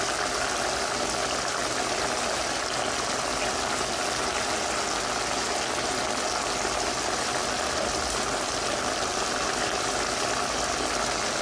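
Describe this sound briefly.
Lamb and tomatoes simmering in a karahi on low heat: a steady, even bubbling hiss from the cooking liquid.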